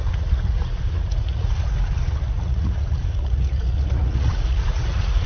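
Wind buffeting the microphone in a steady low rumble, with small waves washing and splashing against the boulders of a rock breakwater.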